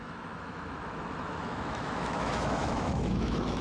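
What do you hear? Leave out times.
A vehicle passing by.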